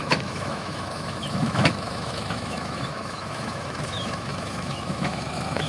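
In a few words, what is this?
tractor engine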